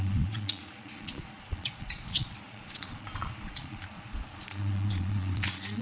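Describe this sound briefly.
Crunchy biting and chewing of slices of firm, unripe mango, with many short, sharp crunching clicks. A low hum comes and goes.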